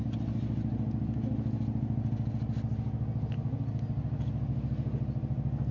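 A small engine idling steadily with a regular pulsing throb. A few faint light clicks come from a knife scoring a mangosteen rind.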